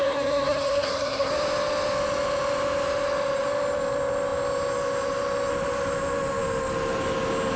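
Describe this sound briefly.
Emax 250 quadcopter's four Emax MT2204 2300KV brushless motors spinning Gemfan 5x4 propellers, heard from the onboard camera.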